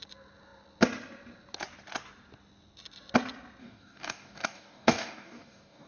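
Swiss Arms Shotgun MS spring-powered pump-action airsoft shotgun firing three sharp shots about two seconds apart, with the pump racked back and forward in two quick clicks between shots.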